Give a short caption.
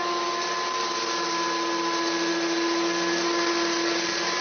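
Oreck XL Pro Plus upright vacuum cleaner running steadily with a motor whine over an airflow hiss, its pitch wavering slightly as it is pushed back and forth over carpet picking up debris.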